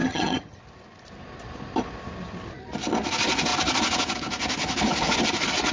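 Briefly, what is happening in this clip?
Sandpaper rubbed back and forth by hand over flat sheet-metal plates, in long stretches of scraping strokes with short pauses between them. A few sharp metallic knocks as the plates are handled and set down.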